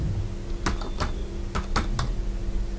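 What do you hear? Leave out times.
Computer keyboard keys tapped in an uneven run of clicks as a file name is typed, over a faint steady hum.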